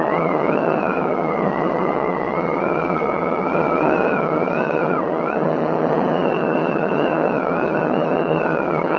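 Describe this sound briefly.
Thunderstorm wind and rain, with the wind whistling in tones that waver up and down.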